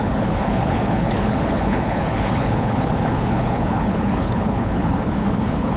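Steady engine and road noise heard inside the cab of a small Ram pickup cruising at highway speed.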